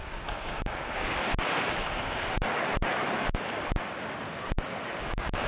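Surf washing onto the beach, mixed with wind on the microphone, as a steady loud rush. The sound cuts out briefly about ten times at irregular moments.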